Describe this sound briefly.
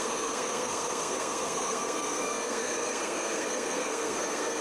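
Handheld hair dryer blowing steadily on a golden retriever's coat, a rushing of air with a high whine.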